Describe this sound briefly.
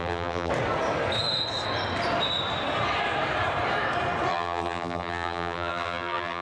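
A basketball bouncing on a hardwood gym court during a game, under steady echoing crowd chatter.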